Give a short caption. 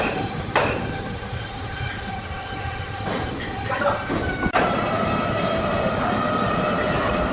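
Band sawmill running with a steady mechanical hum and whine whose pitch shifts a few times. Sharp knocks and clatter of heavy wood come through now and then.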